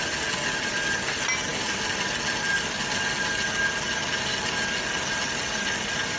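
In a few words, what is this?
band saw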